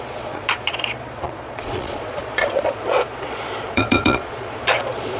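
Metal knife scooping mayonnaise out of a jar and knocking it off against a glass mixing bowl: scattered soft scrapes and clicks, then three quick ringing clinks about three and a half seconds in.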